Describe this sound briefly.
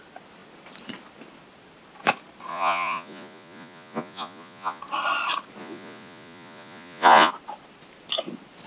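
Cordless impact driver driving screws in several short runs.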